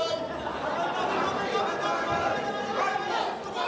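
Many voices in a sports hall: spectators and coaches talking and calling out over one another during a wrestling exchange.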